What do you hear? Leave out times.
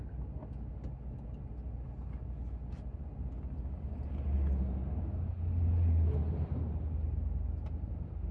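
A truck's diesel engine running steadily in a slow downhill crawl, heard from inside the cab, with road noise.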